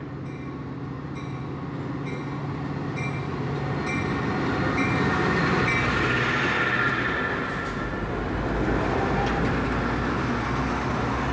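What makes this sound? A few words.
train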